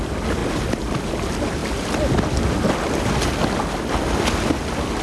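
Wind on the microphone over open sea water: a steady rushing with a few faint splashes of water.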